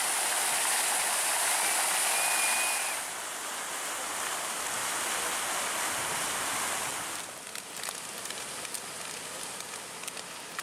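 Fountain jets splashing into a large basin: a steady rush of falling water. It drops in level about three seconds in, and from about seven seconds gives way to quieter open-air ambience with scattered light clicks.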